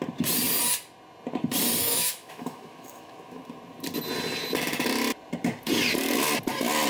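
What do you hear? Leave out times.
Cordless power drill driving screws into plywood in about six short bursts, fastening a rotating lazy-susan shelf's base to a cabinet floor.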